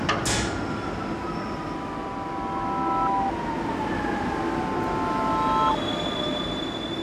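Metro train running: several steady high squealing tones and a whine that falls in pitch over a steady rumble, with a higher steady tone joining about six seconds in. The sound fades toward the end.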